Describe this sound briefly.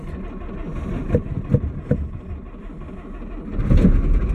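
Snow being brushed and knocked off a car, with a few sharp knocks.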